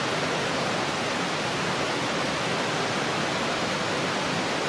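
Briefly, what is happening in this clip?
Steady outdoor rushing hiss, a wide, even noise like running water or wind.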